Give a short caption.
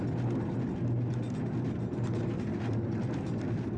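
A tram running along street tracks, heard from inside the car: a steady low hum with rolling rumble from the wheels on the rails.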